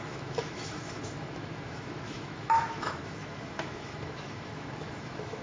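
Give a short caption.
Metal spoon stirring custard in a stainless steel saucepan, tapping and scraping the pan with light clinks.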